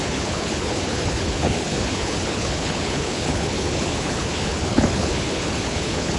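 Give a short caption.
Steady roar of Niagara Falls and the rushing river.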